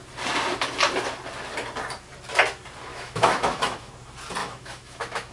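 Plastic packaging being handled: several short scrapes, clicks and knocks of a plastic tray and box being lifted and opened.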